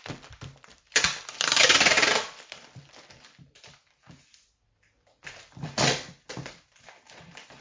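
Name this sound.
tape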